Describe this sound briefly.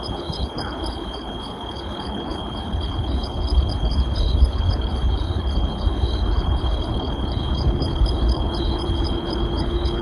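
Crickets singing at night: one steady, unbroken high trill.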